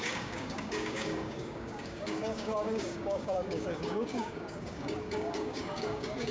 Calçadão de Londrina: Vendedor de berimbaus - Vendedor de berimbaus / Seller of berimbaus
Panorama sonoro: um vendedor de berimbaus tocava e cantava músicas tradicionais da capoeira em uma banquinha improvisada próximo à Praça Willie Davids. Nas proximidades, várias pessoas circulavam pelo Calçadão, veículos trafegavam pelas ruas e locutores de lojas anunciavam produtos e ofertas. Ainda, um homem abordava as pessoas na tentativa de vender docinhos.
Sound panorama: A berimbaus salesman played and sang traditional capoeira songs on an improvised stool next to Willie Davids Square. Nearby, several people circled the boardwalk, vehicles drove through the streets, and announcers advertised products and offers. Still, a man approached people in an attempt to sell sweets.